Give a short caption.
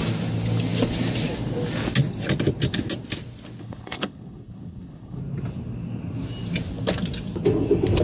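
Sounds inside a car cabin: scattered clicks and handling noises.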